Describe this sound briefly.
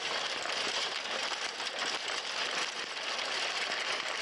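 Motor-driven kinetic sculpture rattling: small motors shake its many hanging green plastic pieces in a loud, dense, continuous clatter.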